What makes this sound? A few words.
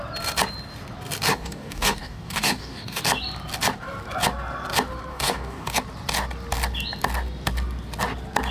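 knocking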